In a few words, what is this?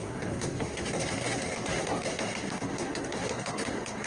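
cake mould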